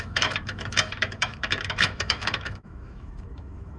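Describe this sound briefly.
Ratchet wrench clicking in quick, irregular runs as a bolt on an oil filter block adapter is turned.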